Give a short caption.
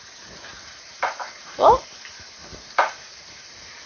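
Ground beef frying in a pan with a faint steady sizzle as its juices cook off.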